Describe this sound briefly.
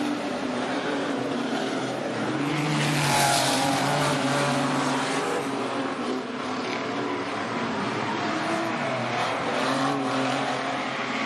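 Several speedway stock car engines running together on a dirt oval, their notes rising and falling as the cars lap.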